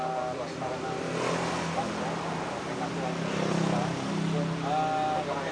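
People talking, over a steady low hum from a motor.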